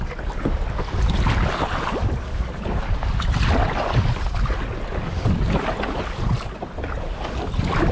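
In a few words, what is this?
kayak paddle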